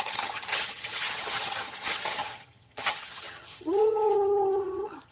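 Paper wrapping crinkling and tearing as a package is unwrapped by hand, with a click near the middle. Then a woman's long drawn-out "ooh" of delight, the loudest sound.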